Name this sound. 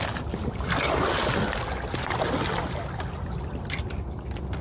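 fish splashing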